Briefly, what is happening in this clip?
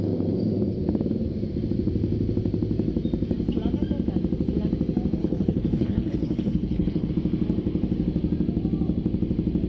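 Kawasaki D-Tracker's single-cylinder engine running at low revs through an aftermarket Muscov exhaust as the bike is ridden slowly, with a steady exhaust note echoing inside a concrete parking garage.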